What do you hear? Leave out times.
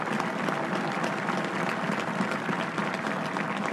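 Crowd applauding steadily, a dense even clapping.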